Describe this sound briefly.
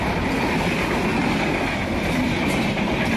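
Diesel locomotive of an intercity passenger train droning as it approaches.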